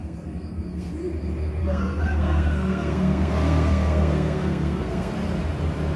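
A low engine hum that swells to its loudest about three and a half seconds in and then eases off.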